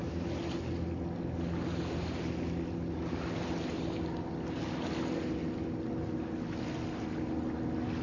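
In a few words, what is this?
engine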